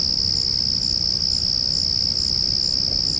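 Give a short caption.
Night insect chorus of crickets.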